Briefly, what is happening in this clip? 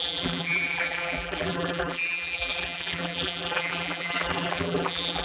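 Sports shoes squeaking in short, high chirps on a sports hall floor as handball players run and turn, mixed with the knocks of the ball being passed, caught and bounced and their footsteps.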